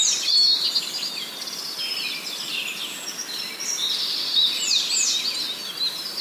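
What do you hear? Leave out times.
Birds calling and chirping in a dense, steady chorus of high trills and twitters.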